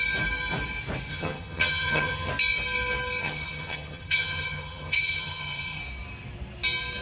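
Steam locomotive's bell ringing: sharp clangs at about one a second, unevenly spaced, each ring lingering into the next, over the low rumble of the moving train.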